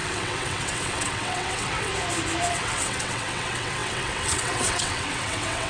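Wooden popsicle sticks handled and pressed together on a cutting mat, with light clicks of wood and two sharp clicks close together near the end.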